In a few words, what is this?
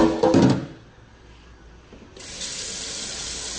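water tap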